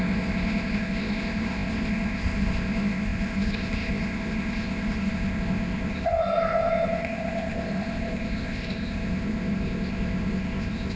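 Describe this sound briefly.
Steady low hum and rumble from a departing freight train hauled by electric locomotive 441-510, heading away into the distance.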